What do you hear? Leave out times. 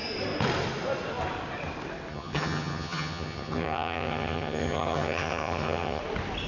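Futsal being played on a wooden indoor court, the ball kicked and bouncing on the floor with sharp strikes, amid players' shouts and calls that echo around the large hall.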